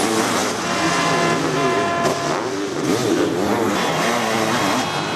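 Sidecar motocross outfits' engines revving hard on the track, several engines at once, their pitch climbing and dropping as the throttle opens and closes.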